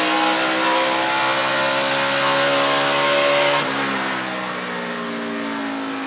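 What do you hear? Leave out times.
NASCAR Truck Series race truck's V8 engine at racing speed, heard onboard.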